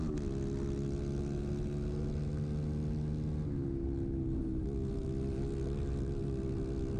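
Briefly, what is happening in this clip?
Racing kart engine heard on board at racing speed, its pitch climbing steadily along the straights and dropping sharply several times as the driver lifts for corners. Under it runs a rough rumble from the tyres on the dirt track.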